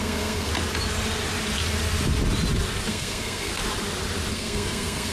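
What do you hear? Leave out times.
Honeybees buzzing in a steady hum around an opened hive.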